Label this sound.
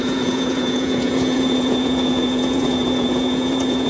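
coffee grinder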